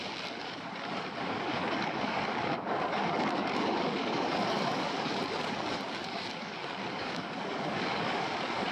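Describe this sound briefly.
Rushing wind on the microphone of a camera carried by a paraglider in flight: a steady rush of airflow that swells and eases.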